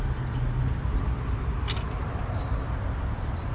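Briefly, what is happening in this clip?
An engine idling steadily with a low hum, with a few sharp clicks from hand tools on metal.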